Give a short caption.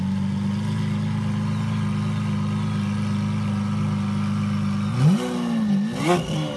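Car engine heard through its exhaust.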